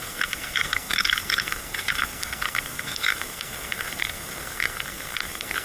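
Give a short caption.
Underwater crackling.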